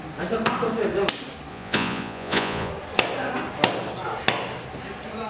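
Cleaver chopping through a lamb rib rack on a wooden chopping block: about seven sharp, evenly spaced strokes, roughly one every two-thirds of a second, starting about half a second in.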